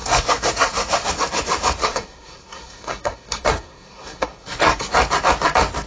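A fine razor saw cutting through model railway rail in quick, even back-and-forth strokes, stopping and starting again twice in the second half.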